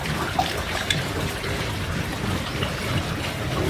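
Several pigs eating chopped green vegetables off a wet concrete floor: steady wet chewing and munching, with a few faint clicks.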